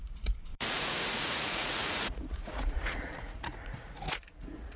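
A burst of loud white-noise static, about a second and a half long, that switches on and off abruptly: an edited-in static transition between clips. A few light clicks come before it, and faint ticks and one sharp click come after it.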